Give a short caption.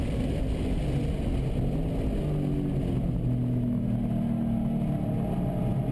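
Car engine at full race pace, heard from inside the cabin: it revs up through a run of upshifts onto a long straight at high speed.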